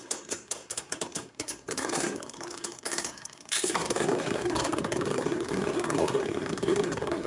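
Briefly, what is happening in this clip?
Two Archer Hercules Beyblade spinning tops battling in a plastic stadium.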